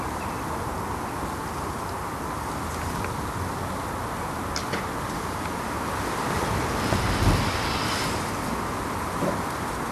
Contención Island Day 33 outer northwest - Walking to the sounds of Contención Island Day 33 Saturday February 6th
The Drive Westfield Drive Parker Avenue Brackenfield Road Meadowfield Road Brierfield Road
At a crossroads
pigeons surf the gusting wind
spilling across the skyline
Rooftop perched
pigeons
magpie
ariels substitute for tree tops
England, United Kingdom, 6 February 2021, 10:47